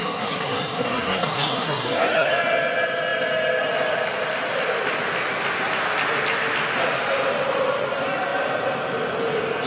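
Basketball game in play: a ball bouncing on a hardwood court, with players' and spectators' voices mixed in.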